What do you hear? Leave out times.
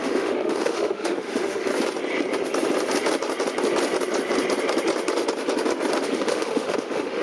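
Summer bobsled running fast down a stainless-steel trough track, heard from on the sled: a loud, steady rumble and rattle of the sled on the metal chute.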